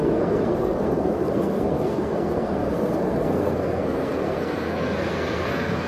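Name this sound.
jet airliner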